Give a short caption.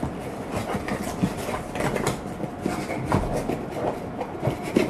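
Cardboard cases of trading-card boxes being opened and handled by hand: wrapping and cardboard rustling and scraping, with scattered sharp knocks as the cases are tipped and the boxes inside are pulled out and set down.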